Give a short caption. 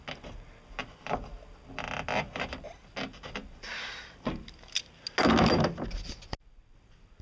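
Hand work on a ribbed metal brace and its bolt: scattered sharp clicks and knocks of metal on metal and on the cabin wall.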